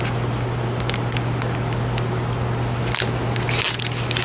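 Plastic packaging of clear stamp sets being handled: scattered soft clicks and crinkles, with louder rustles about three and four seconds in, over a faint steady hum.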